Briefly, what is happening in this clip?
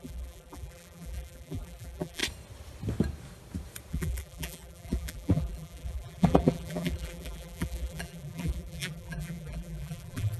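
Metal fork scraping and clicking against a ceramic bowl, cutting cold butter into flour with irregular light taps and scrapes.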